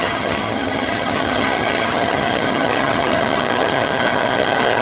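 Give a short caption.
Diesel locomotive of a passenger train approaching and passing close by: its engine grows steadily louder.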